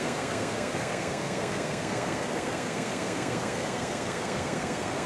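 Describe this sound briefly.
Heavy surf from a rough, storm-driven sea breaking along the shore: a steady, unbroken rush of noise.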